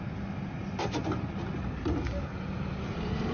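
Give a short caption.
Rear-loader garbage truck's engine idling.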